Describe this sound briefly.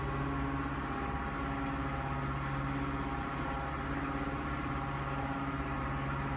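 Dewatering vibrating screen and the surrounding sand-washing plant machinery running.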